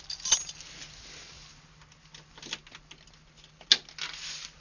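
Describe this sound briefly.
Sharp clicks and short metallic jingling as the school bus driver's dash switches and controls are handled.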